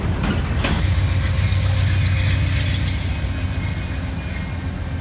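A train crossing a railroad bridge. Wheels click over the rail joints in the first second, followed by a steady low rumble.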